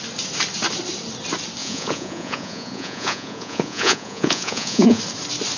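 Six-week-old Finnish Lapphund puppies' claws and paws pattering on wet stone paving: irregular light clicks and taps. A brief low-pitched sound stands out about five seconds in.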